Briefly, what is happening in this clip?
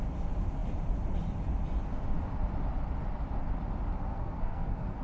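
Steady road and wind noise from a car driving along a paved road, a dense low rumble without breaks.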